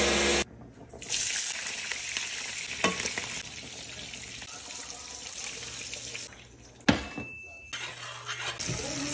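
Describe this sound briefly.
A metal spoon knocking and scraping against a cooking pot while stirring.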